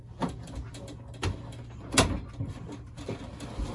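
Knocks and clunks of a tent trailer's stove-and-sink counter being pushed down into its stowed position, with one sharper knock a little after two seconds in. A faint steady low hum runs underneath.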